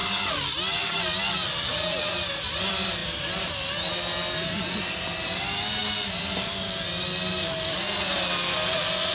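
Small camera quadcopter drone in flight: its four small motors and propellers make a high, buzzing whine that wavers up and down in pitch as it manoeuvres.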